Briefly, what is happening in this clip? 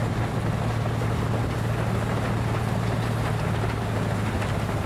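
Railway rotary snow blower working through deep snow: a steady low engine hum under a continuous rush of snow being cut and thrown.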